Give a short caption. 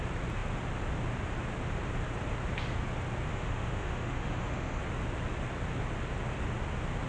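Steady, even hiss with a low hum beneath it: the self-noise of a trail camera's built-in microphone, with no distinct sounds standing out.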